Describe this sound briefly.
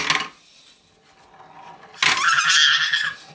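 Wooden balls clacking onto and down the tracks of a wooden marble-run toy in a handful of sharp separate knocks.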